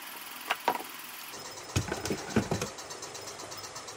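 A few faint knocks and clicks of pneumatic nailers being set into plywood slots: two just before a second in, then a small cluster around two to three seconds in.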